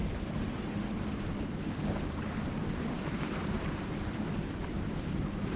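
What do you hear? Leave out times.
Wind buffeting the camera microphone over small waves lapping in shallow water, with a steady low hum underneath.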